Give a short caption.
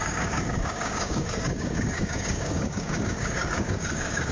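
Diesel-hauled passenger train running, with a steady loud rumble of wheels on rail.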